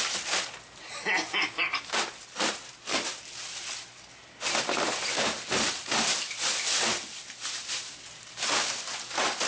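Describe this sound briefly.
Foil balloons crinkling and rustling as they are grabbed, squeezed and swung about: a long run of irregular sharp crackles, some loud.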